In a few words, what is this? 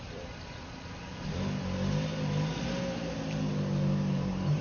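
vehicle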